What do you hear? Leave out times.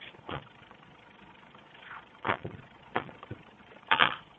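Paper pattern sheets being handled and shifted on a work board: a few short rustles and taps.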